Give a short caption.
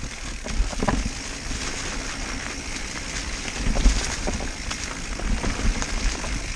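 Mountain bike ridden fast down a dirt and leaf-covered singletrack.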